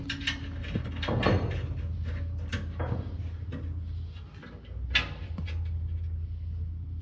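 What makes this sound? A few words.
hand tools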